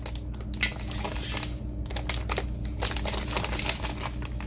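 Plastic bag crinkling and rustling in irregular bursts, over a low steady hum.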